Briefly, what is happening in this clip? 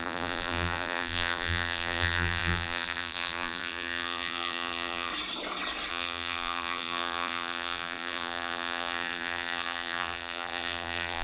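CNC plasma cutter torch cutting steel plate over a water table: a steady hiss from the arc and air, with a few short low thumps along the way.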